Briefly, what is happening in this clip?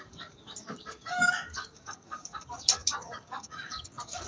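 A flock of domestic pigeons calling continuously in a loft, a steady run of short, overlapping coos and clucking notes.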